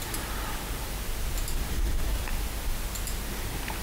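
A few faint computer mouse clicks spread over the seconds, each one short and separate, against near-silent room tone.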